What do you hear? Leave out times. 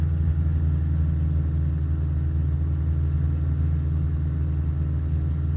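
Ultralight's 65 hp Rotax 582 two-stroke twin and three-blade Warp Drive propeller droning steadily in flight, holding an even pitch throughout.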